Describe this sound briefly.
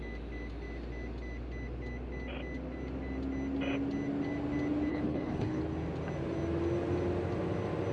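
Isuzu NPS truck's diesel engine and road noise heard inside the cab while driving.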